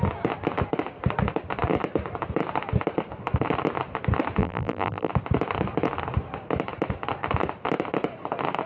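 Fireworks shooting red stars up from the ground, going off in a dense, rapid crackle of small pops and bangs.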